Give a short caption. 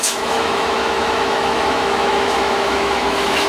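A few handling clicks and knocks.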